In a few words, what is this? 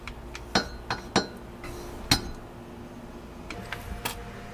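grease gun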